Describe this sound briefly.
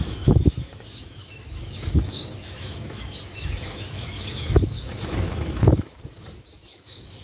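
A group of young parrot finches in a wire cage twittering with many high chirps, and a few short whistled notes early on. Wings flutter as birds fly between perches.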